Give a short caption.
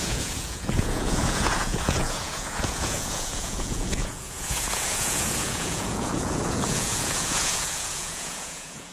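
Wind rushing over the camera microphone while skiing downhill, mixed with skis hissing and scraping over packed snow.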